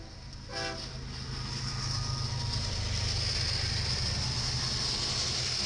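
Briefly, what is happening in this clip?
Freight train led by Ferromex diesel locomotives passing close by.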